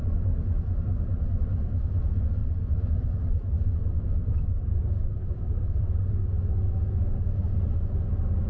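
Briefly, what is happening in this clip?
Bus running along the road, heard from inside the cabin: a steady low rumble of engine and tyres.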